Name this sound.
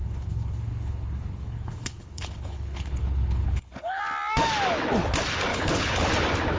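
bangs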